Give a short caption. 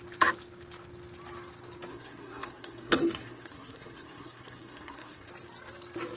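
Metal spoon stirring pork and liver in a pan of simmering sauce, with soft sizzling and several sharp clanks of the spoon against the pan, three of them loud. A steady low hum sits underneath.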